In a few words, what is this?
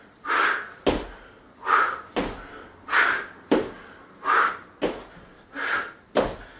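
footsteps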